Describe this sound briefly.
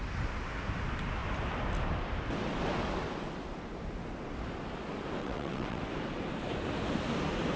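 Surf washing up the beach, with wind buffeting the microphone.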